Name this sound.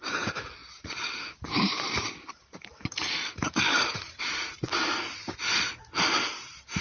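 breathing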